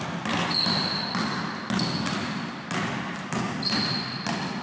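A basketball dribbled hard on a gym floor in a change-of-direction and change-of-hand crossover drill, with about eight irregular bounces. Sneakers squeak in two long stretches as the player plants and shifts his weight from side to side.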